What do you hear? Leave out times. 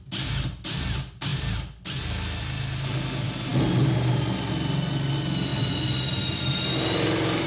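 Makita 18V cordless drill driving a hole saw through the rim of a bath to cut a tap hole: a few short trigger bursts.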